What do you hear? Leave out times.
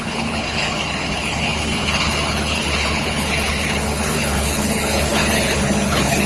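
CAT 930K wheel loader's diesel engine running steadily as it works the snow bank, with a low even hum.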